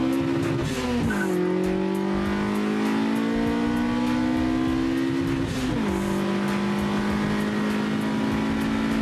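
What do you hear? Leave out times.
Nissan SR20VE Neo VVL four-cylinder engine pulling hard at full throttle through the gears.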